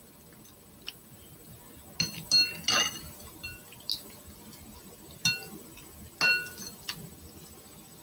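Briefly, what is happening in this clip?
A utensil clinking against a dish, about a dozen light strikes at uneven intervals, each with a short ring at the same pitch.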